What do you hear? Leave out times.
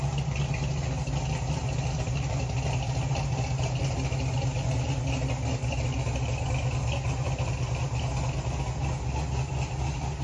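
1969 Chevrolet Camaro's 383 stroker V8 idling steadily.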